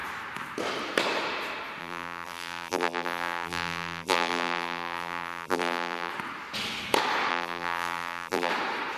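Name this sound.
tennis racket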